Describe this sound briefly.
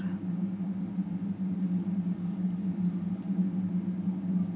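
A steady low background hum.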